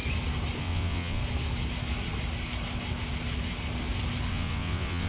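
Steady, high-pitched buzzing of summer insects in the garden, an even unbroken drone, with a faint low hum under it.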